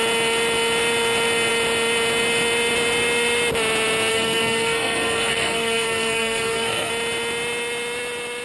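Racing motorcycle engine held at steady high revs, with a slight dip in pitch about three and a half seconds in, fading out near the end.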